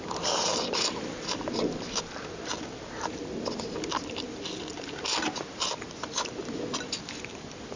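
Irregular crunches and sharp little clicks at close range, with a brief rustle about half a second in.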